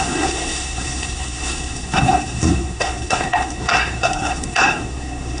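Plastic spatula scraping fried rice and tomato out of a non-stick frying pan into a pot of broth. From about two seconds in comes a run of about seven sharp scrapes and taps on the pan, each ringing briefly.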